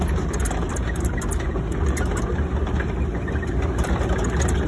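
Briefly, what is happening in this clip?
Excavator's diesel engine running steadily, with scattered light clicks and rattles over it.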